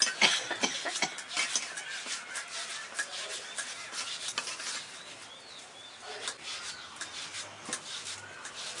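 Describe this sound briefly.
Fingers rolling small pieces of rice-flour dough into chushi pitha: soft rubbing with irregular light clicks and taps.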